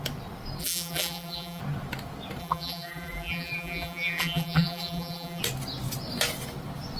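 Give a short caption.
Hobby flush cutters snipping plastic miniature parts off a sprue.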